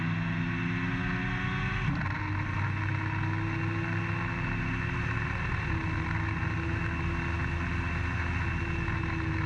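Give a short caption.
Open-wheel race car's engine at racing speed, heard from on board.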